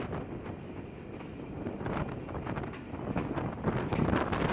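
Passenger train running over a river bridge, heard from an open coach doorway: a steady rumble of wheels on rail with irregular clicks and clacks, growing louder near the end.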